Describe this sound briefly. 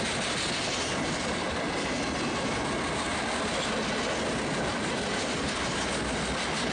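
Loaded freight flatcars rolling steadily past close by: a continuous rumble and clatter of steel wheels on rail, with knocks over the rail joints now and then and a faint steady high ringing tone.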